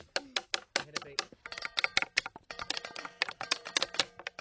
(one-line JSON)
{"title": "Piddle Valley School - Drumming in the woods", "date": "2015-07-15 14:30:00", "description": "Children record others drumming in a nature band with twigs and branches on tree stumps in the forest school.\nRecorded using an H4N zoom recorder and NTG2 Rode microphone.\nSounds in Nature workshop run by Gabrielle Fry.", "latitude": "50.79", "longitude": "-2.42", "altitude": "103", "timezone": "Europe/London"}